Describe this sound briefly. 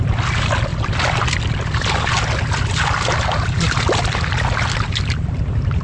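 Splashing and sloshing in shallow muddy water as a man wades and grabs fish by hand.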